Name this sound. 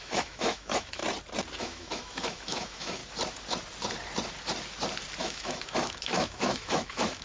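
tapping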